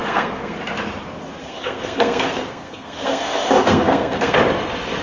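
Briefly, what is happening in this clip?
Long corrugated metal roofing panel being slid up onto a roof.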